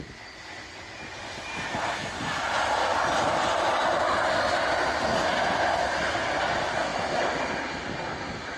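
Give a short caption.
Jet engines of an Airbus A320-family airliner rolling out on a wet runway after touchdown.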